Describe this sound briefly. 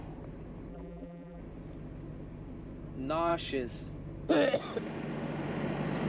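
Steady hum inside an idling semi-truck cab.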